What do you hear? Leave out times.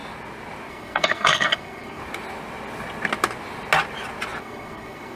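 Black slotted spatulas clicking and clattering against an electric griddle as an omelette roll is lifted and turned.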